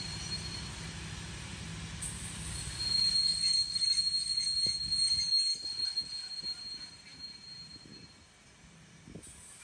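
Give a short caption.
NOHAB diesel-electric locomotive running past close by.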